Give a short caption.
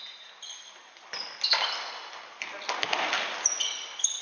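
Indoor futsal play on a wooden hall floor: sharp thuds of the ball being kicked and hitting the floor, short high squeaks of shoes on the boards, and players calling out, all echoing in the large hall.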